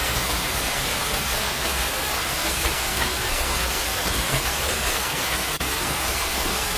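Steady, even hiss of a high-gain microphone. Faint soft clicks of a spoon and fork cutting a large meatball in broth barely rise above it.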